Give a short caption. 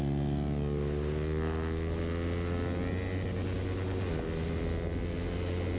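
Yamaha motorcycle engine running under way. Its revs climb and drop repeatedly, with sudden jumps in pitch at the gear changes.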